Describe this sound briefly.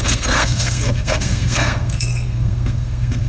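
German Shepherd pawing and scraping at a cardboard box flap: scattered scratches and rustles.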